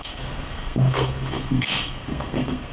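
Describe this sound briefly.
A clear plastic ruler, pen and paper pattern pieces being handled on a wooden tabletop: scattered sharp clicks, taps and paper rustles.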